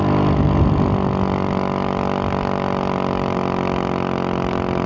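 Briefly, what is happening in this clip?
Husqvarna 701 Supermoto's single-cylinder engine through an aftermarket Wings exhaust, running at a steady cruising speed.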